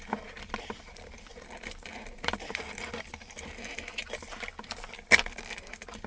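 Hands working a power cord and metal conduit fitting through a hole in a metal bracket and plastic box: rubbing and scattered small clicks, with one sharper click about five seconds in.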